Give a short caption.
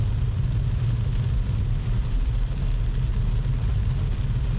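Heavy rain falling on a car's windshield and roof, heard from inside the cabin as a dense steady hiss of drops, over a steady low rumble of the car on the move.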